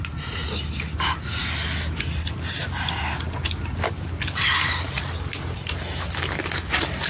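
Close-up eating sounds: chewing and wet mouth clicks with small crunches as pieces of fried catfish are bitten and chewed, a quick run of sharp clicks and crackles, the loudest a single sharp click about halfway through.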